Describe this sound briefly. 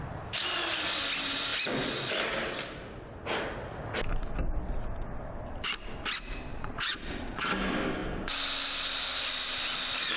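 Cordless drills running in several bursts with a steady motor whine.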